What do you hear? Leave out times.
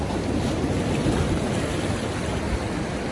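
Ocean surf washing over and around rocks, a steady rush of water without a break.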